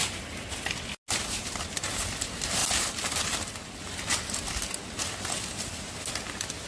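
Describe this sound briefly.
Irregular rustling and crinkling, as of material being handled, with scattered sharp snaps and clicks.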